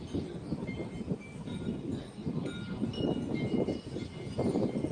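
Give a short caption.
Hanging wind chimes tinkling with scattered bright tones as they sway. A low rushing sound swells and fades several times underneath.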